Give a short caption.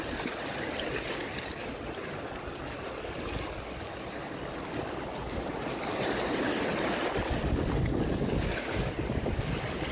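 Shallow sea waves washing and fizzing over a rocky reef.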